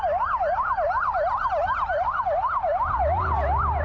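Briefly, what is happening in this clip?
Police motorcycle siren in a fast yelp.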